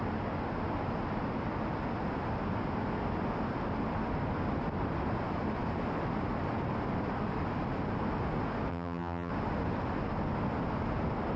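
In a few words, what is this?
car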